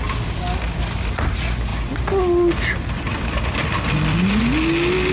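Metal shopping cart rolling along a store floor with a steady low rumble and one sharp clack about a second in. Near the end a tone glides upward and then holds steady.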